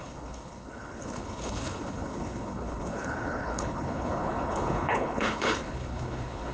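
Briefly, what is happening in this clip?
Meat skewers sizzling over charcoal on a small tabletop grill's wire mesh, a steady sizzle that slowly grows louder.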